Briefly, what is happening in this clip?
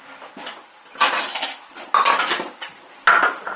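Kitchen handling sounds: a string of knocks and clatters as containers and a bowl are handled and set down on a countertop.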